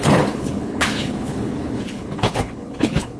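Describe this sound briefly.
Groceries being unpacked in a kitchen: bag rustling and scattered knocks and clatter of items set down on a counter.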